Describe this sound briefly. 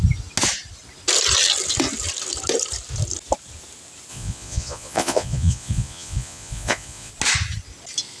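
Bolo knife blade striking husked mature coconuts as they are split open for copra: a series of sharp, irregular knocks on the hard shells.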